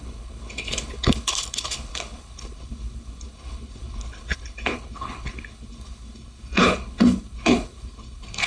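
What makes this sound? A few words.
meat mixing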